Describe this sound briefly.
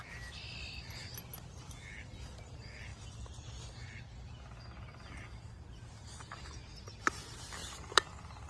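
Small birds chirping now and then over a steady low rumble.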